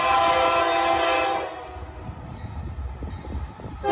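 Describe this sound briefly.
Horn of an approaching Union Pacific diesel locomotive leading a freight train.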